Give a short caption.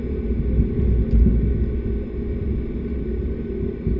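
Four-wheel-drive vehicle driving along beach sand.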